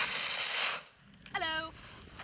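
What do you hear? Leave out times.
Wind buffeting the microphone over the hiss of skis on snow.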